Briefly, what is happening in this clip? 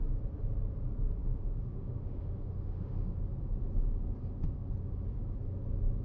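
Hyundai Exter's 1.2-litre Kappa four-cylinder petrol engine running steadily on the move, under tyre and road rumble.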